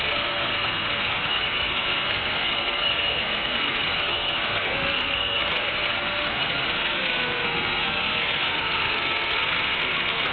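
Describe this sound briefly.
Align T-REX 450 Pro electric RC helicopter heard from its own onboard camera in flight: a loud steady whine of motor and rotor over heavy rushing noise.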